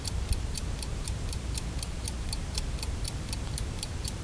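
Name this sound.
ticking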